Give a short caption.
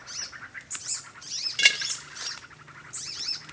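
Small birds chirping over and over in short, high, squeaky notes.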